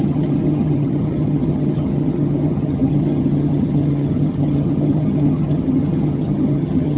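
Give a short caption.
Steady low rumble of a jet airliner in flight, engines and airflow heard from inside the passenger cabin during the descent to land.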